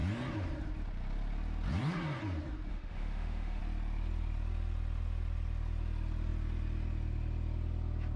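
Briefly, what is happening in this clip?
Kawasaki Ninja H2's supercharged inline-four idling steadily, freshly refilled with oil.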